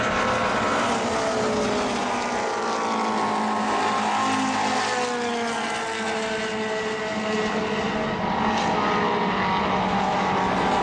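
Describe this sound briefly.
Several classic Mini racing cars' engines at high revs as a group of cars runs past, several engine notes at once. Their pitch slides down and up with gear changes and as the cars go by.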